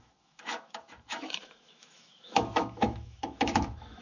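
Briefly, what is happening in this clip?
Ratchet wrench clicking as a nut is run down on a bolt of a galvanized steel solar panel bracket, with scattered clinks of metal.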